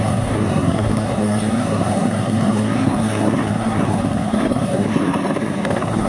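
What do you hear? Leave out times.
Helicopter hovering overhead with a load on a long line, its rotor and turbine running loudly and steadily with a constant low beat.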